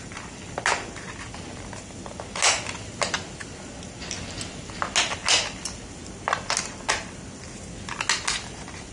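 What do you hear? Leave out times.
Plastic clicks and rattles from a handheld keyboard remote's battery compartment as two AA batteries are fitted and the cover is slid back on: about a dozen short, sharp clicks at irregular intervals.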